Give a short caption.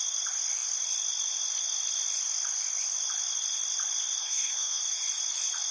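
A steady chorus of crickets trilling, several high trills overlapping without pause.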